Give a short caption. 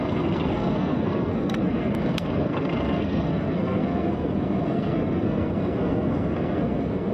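Steam locomotive 60019 Bittern, a three-cylinder LNER A4 Pacific, working a passenger train across a railway bridge.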